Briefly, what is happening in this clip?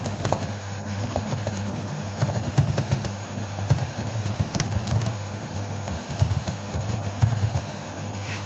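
Typing on a computer keyboard: an uneven run of light key clicks.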